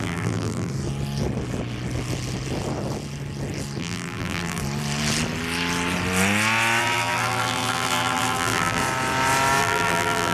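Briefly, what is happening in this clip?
Modified garden pulling tractor's engine, breathing through tall twin open exhaust stacks, working under load as it drags a weight-transfer sled.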